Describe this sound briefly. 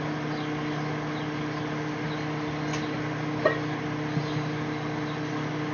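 A 1988 Samsung microwave oven running with a mercury vapor light bulb inside: a steady electrical hum.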